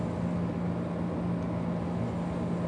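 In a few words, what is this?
hum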